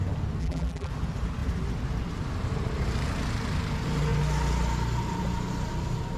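Road traffic: a motor vehicle's engine running close by, loudest about four seconds in.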